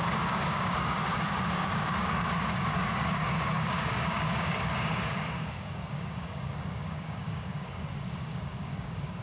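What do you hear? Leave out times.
Jet engines of a Boeing 737-800, CFM56-7B turbofans, running loud as the airliner departs: a steady roar.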